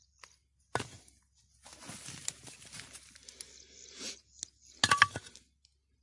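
Hands digging in loose soil, scraping and pulling away earth and clods in irregular bursts with short pauses between them, the loudest about five seconds in.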